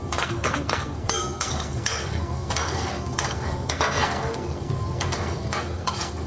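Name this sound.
griddle cooking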